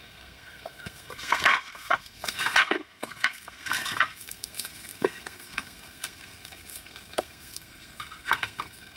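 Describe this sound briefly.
A knife chopping green bamboo.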